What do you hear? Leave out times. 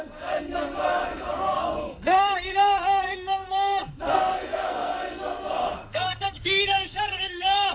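Protest crowd of men chanting in call and response.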